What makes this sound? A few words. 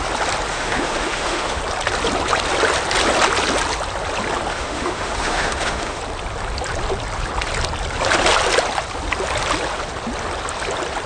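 aquarium water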